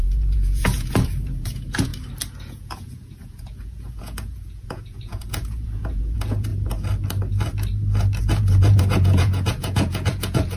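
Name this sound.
scraping tool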